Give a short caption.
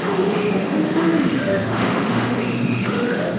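Steady electrical hum with a high buzz over it: room tone, with no distinct event.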